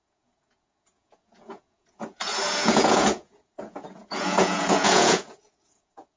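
Cordless drill running in two short bursts of about a second each, driving screws into a plastic housing, with small handling clicks between the bursts.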